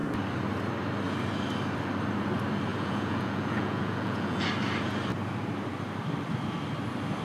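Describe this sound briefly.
Steady hum and rumble of a CAF Urbos 100 tram running off down the line.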